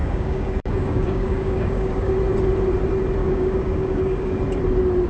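Airbus A330 cockpit noise: a steady jet-engine whine over a broad hum, with a momentary break about half a second in. The whine starts to drop in pitch near the end as the engine spools down after shutdown at the gate.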